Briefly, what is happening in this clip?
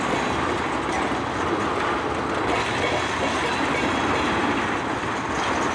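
Loaded tank cars of a freight train rolling steadily past, wheels clattering over the rail joints, with a faint high wheel squeal that comes and goes.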